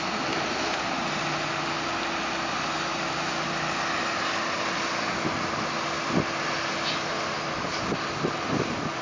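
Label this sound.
excavator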